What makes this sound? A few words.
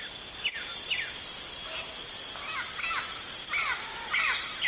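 songbirds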